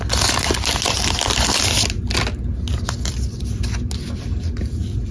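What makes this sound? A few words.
foil wrapper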